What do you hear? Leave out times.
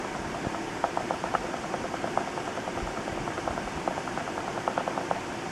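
Steady rain falling in a thunderstorm.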